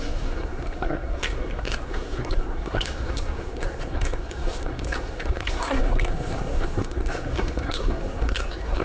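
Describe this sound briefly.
Close-miked eating sounds: chewing and lip smacking as rice mixed with kadhi is eaten by hand, with many small mouth clicks throughout.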